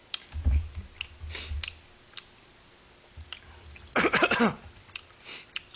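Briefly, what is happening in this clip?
A man coughing a few times while eating spicy kimchi stew.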